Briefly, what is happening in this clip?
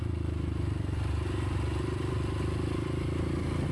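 Motorcycle engine running steadily at low road speed, a continuous hum amid street traffic.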